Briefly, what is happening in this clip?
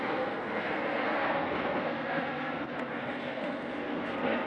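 Boeing 747-400D's four General Electric CF6-80C2 turbofan engines at climb thrust just after takeoff.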